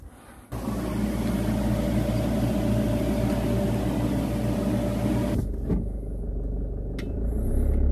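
A refrigerator running with a loud steady hum made of several held tones. About five and a half seconds in it cuts to the low rumble of a car heard from inside the cabin.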